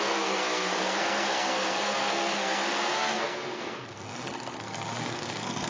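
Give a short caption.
Supercharged engine of a super modified two-wheel-drive pulling truck at full throttle dragging a weight-transfer sled.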